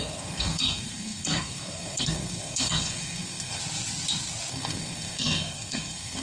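Luqmat al-qadi (zalabya) dough balls frying in a pan of oil with a faint, steady sizzle, on their first low-heat fry. About ten sharp clicks of a metal spoon against the pan are spread through it.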